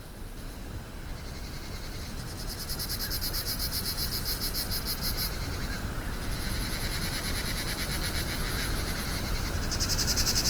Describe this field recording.
Pedernales: My favorite primitive camping spot and site of MANY good times. Wind, leaves, cicadas, frogs, Whippoorwills. other bugs.. Tascam DR100 MK-2 internal cardiods